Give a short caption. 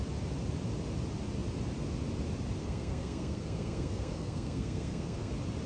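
Water discharging through a dam's open gates and churning into the channel below.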